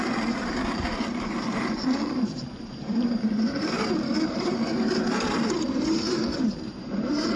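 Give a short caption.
Small electric motor and gear drivetrain of a 1/10-scale RC crawler whining as it drives over a trail, its pitch rising and falling with the throttle, over a gritty rustle of tyres on dirt. The whine cuts out briefly a few times as the throttle is let off.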